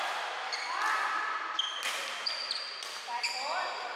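Badminton rally in a hall: several sharp racket strikes on the shuttlecock, each with a high ringing ping, and shoes squeaking on the court floor with short rising squeals about a second in and again late on.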